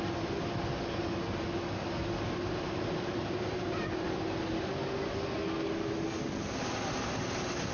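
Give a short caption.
Twin-engine jet airliners at taxi power on a wet airfield. First there is a steady engine drone with a held mid-pitched tone.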